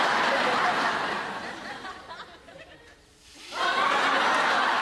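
Sitcom studio audience laughing: one wave of laughter fades out about three seconds in, and a second wave rises about a second later.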